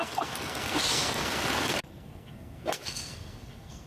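Heavy rain hissing steadily on the ground and the golf cart's canopy, with a few short taps, cutting off abruptly about two seconds in. Then a quieter outdoor stretch with a single sharp snap about three seconds in.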